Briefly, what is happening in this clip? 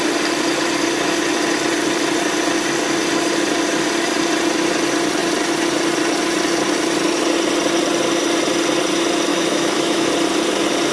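Small 180x300 benchtop metal lathe running steadily under power, its motor and gear train giving a constant hum with higher whining tones, while the tool feeds along a long taper being turned between centres.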